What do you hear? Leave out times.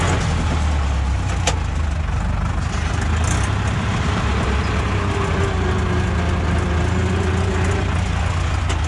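Ursus tractor's diesel engine running steadily under load.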